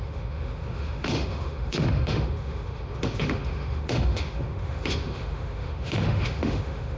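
A dancer's shoes landing and stamping on a stage floor: about a dozen irregular thuds and knocks, some in quick pairs, each with a short ring.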